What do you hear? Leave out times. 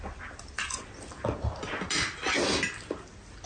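Eating sounds: irregular short bouts of chewing and slurping of food.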